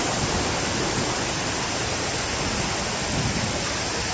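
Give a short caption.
Rushing water of a rocky mountain stream, a steady wash of water noise.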